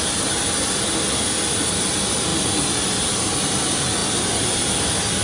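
Steady hiss of rushing air at an airliner's boarding door where the jet bridge meets the fuselage, with one light click near the end.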